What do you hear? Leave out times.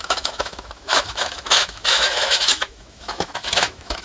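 Cardboard packaging handled by hand: an earphone box's inner tray is slid out of its sleeve.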